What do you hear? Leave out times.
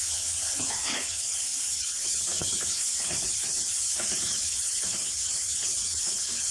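Fresh tomato frying in a hot pan with garlic, onion and ginger: a steady sizzle with many small clicks and pops.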